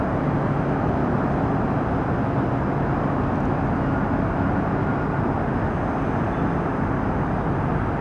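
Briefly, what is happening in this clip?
Steady rumble of a Kyiv metro E-series train running on open surface track as it approaches, blended with the hum of road traffic.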